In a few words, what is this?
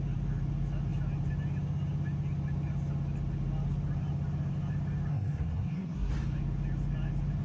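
car engine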